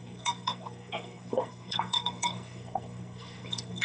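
Tea being sipped through a straw from a glass: scattered faint clicks, sips and small clinks, with a louder cluster of clicks near the end. A faint steady low hum runs underneath.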